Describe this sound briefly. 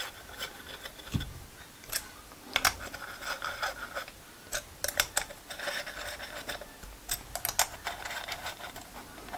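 Small screws being turned in by hand to fasten the sump to an aluminium model V6 engine block: irregular clicks, ticks and scratching from the hand tool and metal parts, with a few sharper metal taps.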